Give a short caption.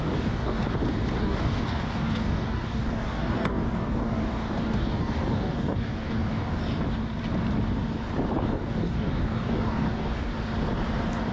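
Crab boat's engine running steadily with a constant low hum, wind buffeting the microphone.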